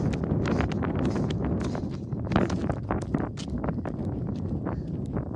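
Footsteps on an asphalt path, heard as a string of irregular clicks, over a steady low rumble on the microphone.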